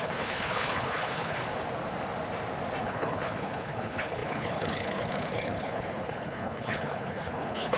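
Chicken and tomatoes sizzling in a karahi over a strong burner flame, a steady loud frying noise, with steam rising off the pan. About seven and a half seconds in, a metal lid clanks onto the karahi.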